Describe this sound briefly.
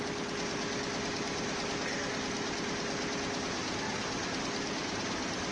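Schiffli embroidery machine running in production, its long row of needles stitching fast: a loud, steady mechanical clatter over a constant hum.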